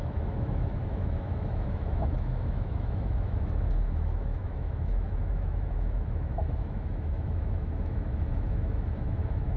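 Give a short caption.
Car driving at highway speed, heard inside the cabin: a steady low rumble of tyre and road noise.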